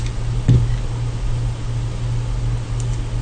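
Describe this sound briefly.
Scattered light clicks and taps of small hand tools against a small metal fishing-reel part as it is handled and screwed together.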